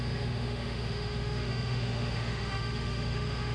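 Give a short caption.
Parrot Bebop 2 quadcopter's motors and propellers running steadily: an even hum with a whine of several fixed pitches and no rise or fall.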